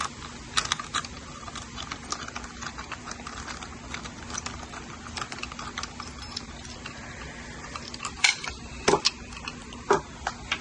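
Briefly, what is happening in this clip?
Small irregular clicks and scrapes of a hand screwdriver backing screws out of the plastic lock housing on an e-bike battery lid.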